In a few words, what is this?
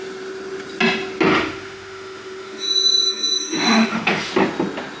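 vacuum cleaner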